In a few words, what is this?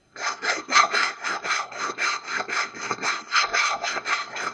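hacksaw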